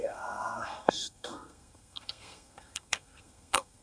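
A man's drawn-out, breathy groan of disappointment after a badly struck golf shot. It is followed by several short, sharp clicks, the loudest near the end, as golf clubs knock together while he handles them.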